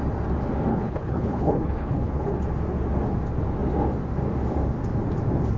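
Steady low rumble of an E259 series Narita Express train running at speed, heard from inside the passenger cabin as it crosses a steel truss bridge.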